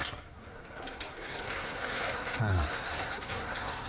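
Electric three-wheeled cargo motorcycle moving off: a sharp click, then its motor and gears whirring, growing louder and rising slightly in pitch over a couple of seconds.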